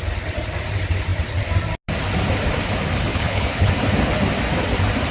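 Steady hiss of hot-spring steam venting from a rooftop tank, over a low rumble. The sound cuts out for an instant about one and a half seconds in and comes back slightly louder.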